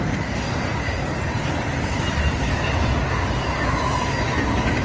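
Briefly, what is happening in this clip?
A BNSF intermodal train passes at about 70 mph.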